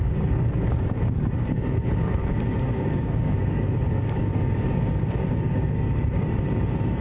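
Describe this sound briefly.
Cabin noise inside a McDonnell Douglas airliner rolling on the ground just after landing: a steady, heavy rumble from the wheels and airframe with the engines' steady whine over it, and frequent small knocks and rattles.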